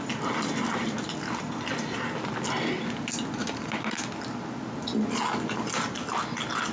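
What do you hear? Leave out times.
Close-up mouth sounds of someone eating crumbs of ghost-pepper tortilla chips.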